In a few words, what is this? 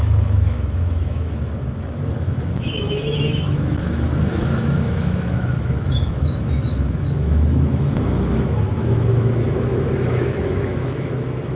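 rumble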